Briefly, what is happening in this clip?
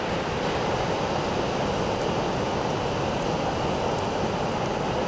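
Ocean surf on a sandy beach: a steady, deep rushing noise with no distinct single waves, dipping slightly for a moment late on.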